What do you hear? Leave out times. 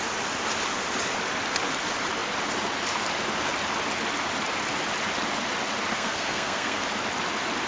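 Steady rushing of a mountain creek as its water cascades over granite boulders.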